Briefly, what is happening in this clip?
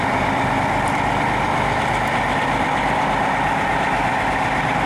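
International MaxxForce 7 diesel engine of a Starcraft XL bus idling steadily, with no revving.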